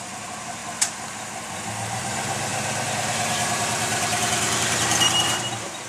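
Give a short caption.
Toyota Hilux rock crawler's engine working in throttle bursts as the truck crawls up a rock step. It runs quietly between pulls.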